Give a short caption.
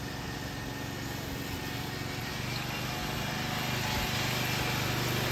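1969 Ford 140 garden tractor's engine running steadily under load, its mower deck mulching leaves.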